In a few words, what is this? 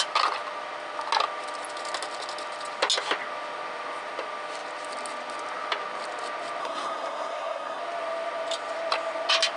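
room hum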